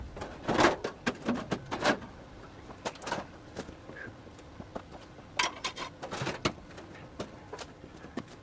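Scattered light clanks and knocks of scrap metal pieces being picked up and handled. They come in bunches about a second in, around three seconds in, and again around six seconds in.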